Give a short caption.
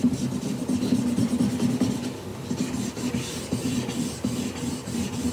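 Felt-tip marker scrubbing across paper, going over and over in the same direction to fill a large area with solid color; faint.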